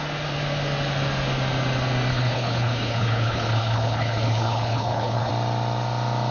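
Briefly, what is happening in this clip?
A Caterham Seven's engine pulls steadily on the open road, with wind and road noise.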